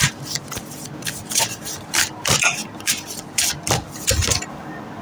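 Tarot cards being handled: a run of quick, irregular flicks and taps for about five seconds, which then stops.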